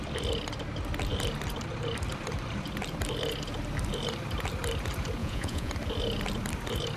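Wet slurry pouring in a thin stream from a toy concrete mixer truck's chute onto a plastic deck, a steady pouring and dribbling sound with small splatters over a low rumble.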